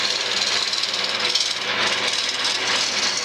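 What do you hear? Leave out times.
Wood lathe running at about 700 RPM with a steady motor hum, while a roughing gouge cuts along a spinning cherry-and-maple spindle blank, truing out its flat spots.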